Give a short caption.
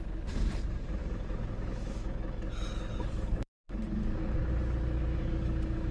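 A 1997 Land Rover Defender 110's engine running steadily, a low rumble with a steady hum, heard from inside the cab.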